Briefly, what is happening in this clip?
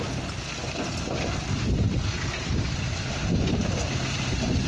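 Dump truck's diesel engine running steadily as its tipper bed is raised to dump a load of rock.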